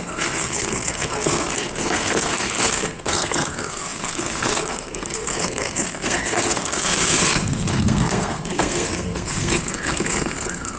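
Glossy plastic bird-food bag crinkling and crackling as hands work at its top, with a louder stretch of crinkling about two-thirds of the way through that stops suddenly.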